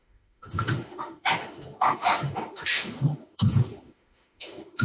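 Computer keyboard typing: an irregular run of short keystroke clatters, starting about a second in and going on almost to the end.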